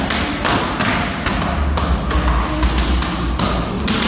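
A pen tapping on a plastic water bottle in an irregular rhythm of sharp clicks, about two or three a second.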